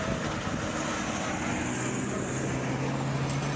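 Military pickup trucks driving by on a dirt track: engines running under a steady rush of noise, with a low engine drone coming up about one and a half seconds in.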